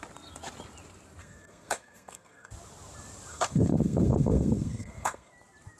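Three sharp impacts, about a second and a half apart, with a short loud rattling clatter of many quick strokes between the second and third.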